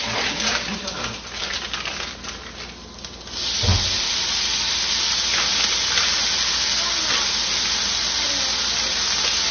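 Strips of bacon sizzling on a hot nonstick griddle. About three and a half seconds in, a soft thump as a raw strip is laid down, and a steady, louder sizzle starts at once and carries on.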